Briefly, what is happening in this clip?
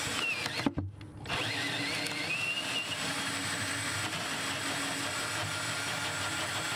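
Ryobi cordless drill boring through a wooden cabinet board with a spade bit.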